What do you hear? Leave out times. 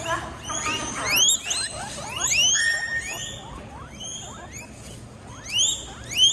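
Guinea pig squeaking.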